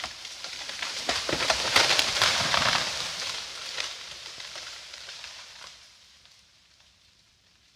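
A felled tree crashing down through the surrounding trees: a swelling rush of snapping branches and thrashing leaves, loudest about two to three seconds in, then dying away over the next few seconds.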